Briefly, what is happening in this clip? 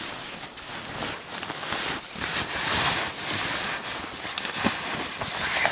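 Nylon rustling and crumpling as a down sleeping bag and its bag are pushed and arranged inside a tent, with a few soft clicks.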